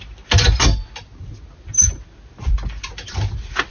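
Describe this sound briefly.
Clothing being handled: scattered soft rustles of fabric and small knocks.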